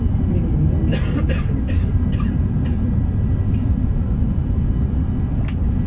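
Steady, deep cabin rumble of an Airbus A380 in descent, heard from a window seat over the wing: airflow and its Rolls-Royce Trent 900 engines. A falling whine dies away at the very start, and a few faint clicks and one sharp click near the end come over the rumble.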